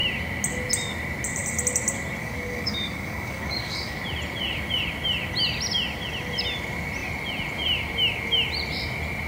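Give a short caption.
Outdoor nature ambience: birds singing in repeated runs of quick, falling chirps, over a steady high-pitched hum and a low background rumble.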